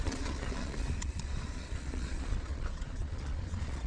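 Mountain bike riding fast down a rough trail: heavy wind noise on the microphone, with the bike rattling and a few sharp knocks, the clearest about a second in.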